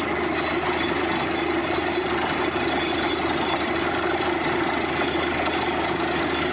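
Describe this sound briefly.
Truck-mounted borewell drilling rig drilling a water well, its engine and percussive drill hammer running together in one steady, dense clatter.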